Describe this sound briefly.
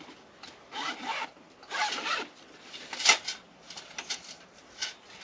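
Rummaging in a kit bag: fabric rustling and scraping, a long zip-like rasp, and scattered knocks and clinks, with one brief metallic ring, as camp-cooker parts are handled and unpacked.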